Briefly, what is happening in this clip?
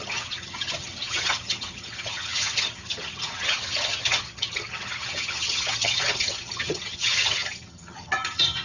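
Water splashing and sloshing as clothes are washed by hand in a plastic basin, in uneven swells.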